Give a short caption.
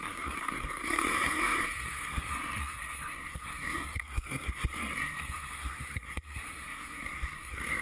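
Off-road motorcycle engine running and revving up and down, heard from the rider's own bike, with wind rumble on the microphone and frequent knocks and rattles from the rough track.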